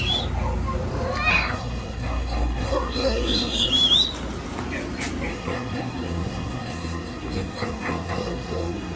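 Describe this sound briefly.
Cat vocalizing.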